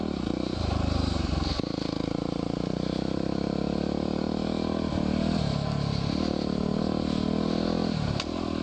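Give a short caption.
2010 Yamaha WR250R dual-sport motorcycle's single-cylinder four-stroke engine, under way, its revs rising and falling over and over as the throttle is worked.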